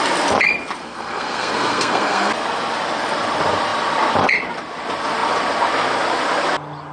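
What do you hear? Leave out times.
A car rolling slowly over a PVC compression-coupling water filter on concrete, with steady vehicle and outdoor noise throughout.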